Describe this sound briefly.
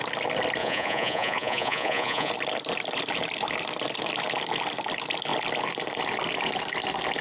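Water pouring in a steady stream from a countertop reverse-osmosis water dispenser's spout into a container, as the system runs its flush.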